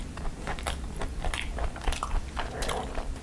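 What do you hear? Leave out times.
Close-miked chewing of a mouthful of curried rice and chicken, with many small wet mouth clicks and smacks.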